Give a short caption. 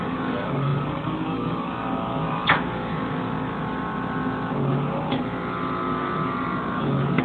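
Handheld facial pore vacuum's small motor running with a faint, steady hum as it is worked over the skin.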